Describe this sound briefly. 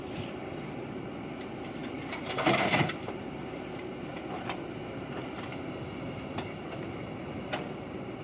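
JCB 3DX backhoe loader's diesel engine running steadily under load while it loads gravel into a steel tractor trolley.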